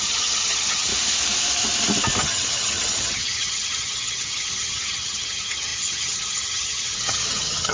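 Thick slices of pork belly sizzling and frying in a grill pan over a portable gas stove, a steady hiss that eases a little about a third of the way in.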